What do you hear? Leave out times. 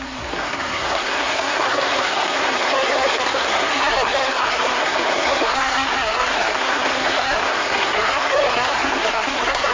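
A small stony stream running, a steady rush of water.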